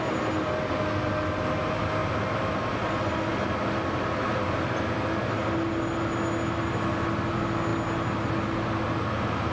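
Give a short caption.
Large loader-mounted snowblower running steadily with a high, steady whine, blowing snow into a dump truck, over the steady running of heavy engines.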